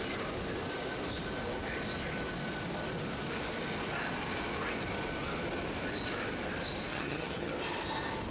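Two coupled Class 800 IET trains running along the station line with a steady rumble of wheels on rail. A high-pitched squeal joins in about five seconds in and grows stronger toward the end.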